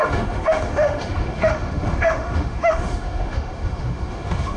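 A dog barking, about six quick barks in the first three seconds, over the low rumble of narrow-gauge railway carriages rolling slowly past.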